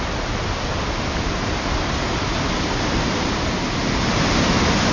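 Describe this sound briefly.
Waterfall and river cascade: a steady rush of falling water.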